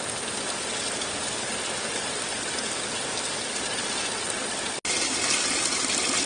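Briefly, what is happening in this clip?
Steady rushing of water, an even hiss with no distinct drops or knocks.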